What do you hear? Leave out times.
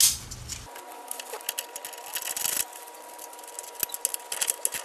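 Hand ratchet and 17 mm socket clicking in short, irregular runs while loosening the nuts that hold the ball joint to the lower control arm.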